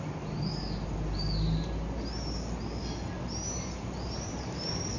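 A small bird chirping over and over, short high chirps about twice a second, over a low steady rumble of outdoor background noise.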